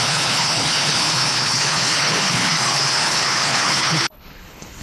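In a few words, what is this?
wind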